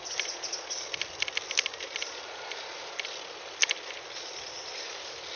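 Bicycle riding along a paved path: steady tyre and wind noise, with irregular clusters of sharp clicks and rattles, the loudest about three and a half seconds in.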